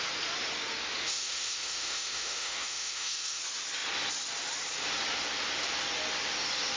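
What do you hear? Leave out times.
Radio-controlled stadium trucks racing on a dirt track: a steady high hiss of motors and tyres.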